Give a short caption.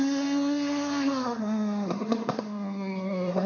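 A Peugeot 208 rally car's engine revving hard at racing pace, its pitch climbing and dropping again and again as it shifts gears and brakes for corners. The sound breaks off abruptly a couple of times as the shot changes.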